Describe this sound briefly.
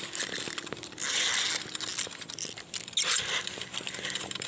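Spinning reel being cranked by hand: a continuous metallic clicking rattle.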